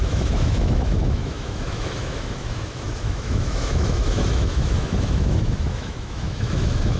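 Wind buffeting the microphone in gusts, over the wash of waves surging against the concrete breakwater blocks.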